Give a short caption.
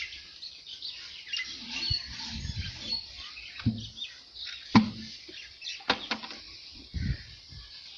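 Small birds chirping and twittering throughout, with scattered short low thumps and knocks.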